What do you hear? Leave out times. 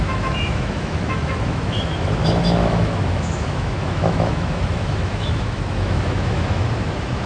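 Busy city road traffic: a steady rumble of car, van and motorcycle engines and tyres, with several short vehicle horn toots scattered throughout.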